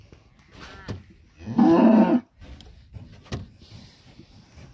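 A cow gives one short, loud moo close by, about two seconds in, with a fainter call shortly before it.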